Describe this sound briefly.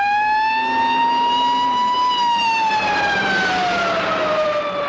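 Emergency vehicle siren wailing.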